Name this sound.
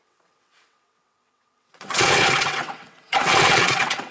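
snowmobile engine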